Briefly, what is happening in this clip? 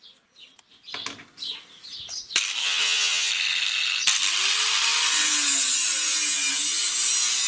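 Angle grinder cutting through a rusty steel tube.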